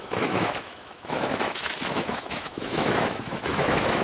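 Footsteps crunching through snow, an irregular crackling crunch that dips briefly about a second in, then carries on.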